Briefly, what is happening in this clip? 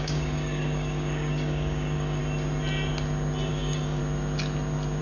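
Fingers being licked and lips smacked after eating by hand: scattered small wet mouth clicks over a steady low hum, with a few short high chirps.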